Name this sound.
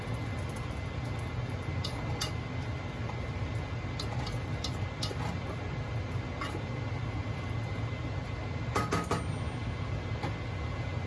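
cooking pot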